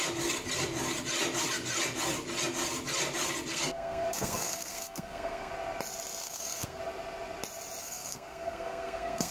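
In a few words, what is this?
metal file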